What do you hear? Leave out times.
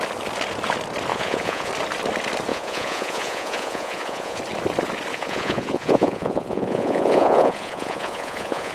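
Kite buggy rolling over wet, rippled beach sand, heard from a camera on the buggy's front yoke: a steady rushing, crackling noise full of small ticks.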